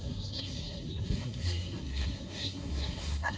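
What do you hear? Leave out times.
Garden ambience: scattered short bird chirps over an uneven low rumble.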